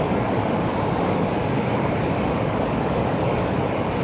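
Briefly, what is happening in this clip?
Steady running noise of an N700 series 8000 Shinkansen at speed, heard inside the passenger cabin.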